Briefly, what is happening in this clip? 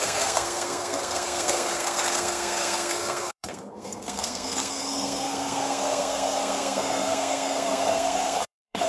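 WiAIR-1000 air cushion machine running, blowing air into plastic film to fill air pillows.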